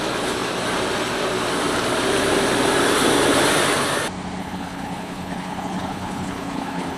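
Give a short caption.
A Mercedes-Benz Arocs 8x8 tipper truck's diesel engine running as the truck drives off-road.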